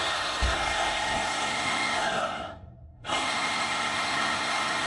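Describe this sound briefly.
DeWalt cordless portable band saw running free with a freshly fitted and tensioned blade.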